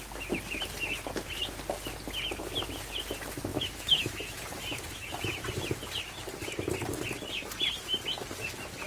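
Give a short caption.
Many ducklings peeping continuously, their short high chirps overlapping, with two sharp knocks.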